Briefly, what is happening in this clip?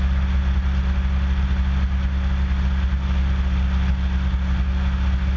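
Hovercraft engine and lift/thrust fan running at a steady cruise: a loud, even low drone that holds the same pitch throughout.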